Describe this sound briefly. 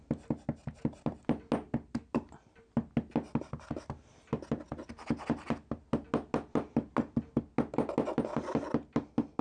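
Wooden tamping block pounding Petrobond oil-bonded casting sand down into a wooden moulding flask.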